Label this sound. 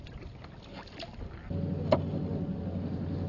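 outboard motor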